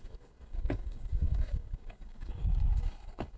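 Low rumbling bursts and three or four sharp clicks and taps: handling noise close to the microphone.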